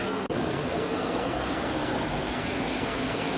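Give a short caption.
A pack of NASCAR Camping World Truck Series trucks racing at speed around the track, their V8 engines making a loud, continuous drone.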